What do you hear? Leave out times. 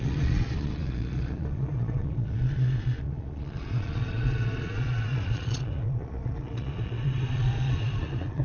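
Small electric motors of a DIY pan-and-tilt camera head, driven from a joystick, whining in short runs that rise and fall in pitch as the head pans and tilts, over a steady low hum. A few light clicks come through now and then.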